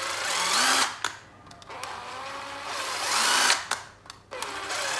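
Hitachi cordless impact driver run unloaded in three short trigger pulls: each time the motor whines up in pitch and winds back down.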